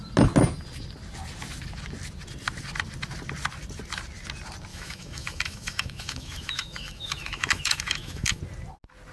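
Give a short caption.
Plastic and metal parts of an Alpina A 305 petrol chainsaw being handled and fitted together during assembly: irregular clicks, knocks and clatter.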